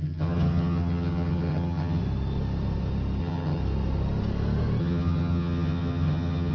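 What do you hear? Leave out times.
CFMOTO ZForce 800 side-by-side's engine running under load while plowing snow, its pitch rising and falling over and over as it revs up and eases off. The crusty, compacted snow is making it work hard.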